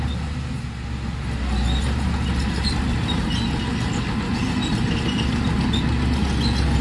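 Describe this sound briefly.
Heavy diesel engine of earthmoving machinery running steadily under work, with a deep hum and faint scattered clicks.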